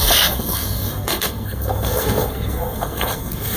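Two sharp knocks close together: a plastic water bottle hitting the concrete patio. A short hiss comes just before them.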